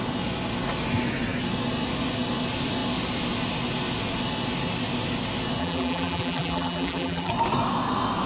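Hot air rework station blowing a steady hiss of hot air onto freshly UV-cured solder mask on a graphics card's circuit board. A couple of soft clicks come about three-quarters of the way through.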